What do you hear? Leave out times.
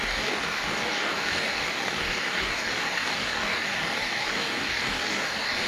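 Large band sawmill running steadily between cuts, with its blade and drive making a constant, even noise that does not change.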